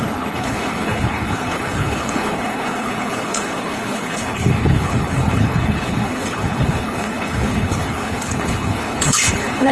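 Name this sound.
scissors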